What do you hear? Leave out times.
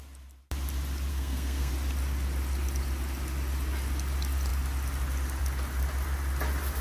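Wind buffeting the microphone outdoors: a steady, gusting low rumble.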